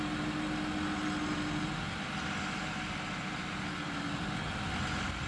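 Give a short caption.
Engine of an Altec aerial-lift bucket truck running at a steady speed, a low, even hum.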